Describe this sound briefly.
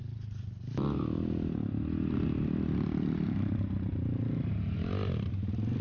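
A 140 cc single-cylinder four-stroke pit bike engine revving up and down over and over as the bike is ridden off-road.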